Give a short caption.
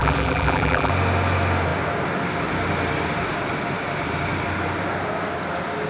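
Small electric motor, a flat metal strip pinned to its shaft, running with a loud low hum over a rough rasping noise.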